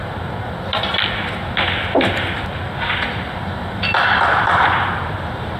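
Snooker balls clicking. Two sharp clicks come about a second in, a quarter second apart, with a few softer knocks after them and a quick run of clicks just after four seconds, over faint hall room tone.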